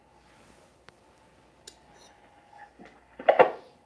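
A serving spoon putting rice onto a ceramic plate: a few faint clicks, then a short, loud clatter of the spoon against the plate about three and a half seconds in.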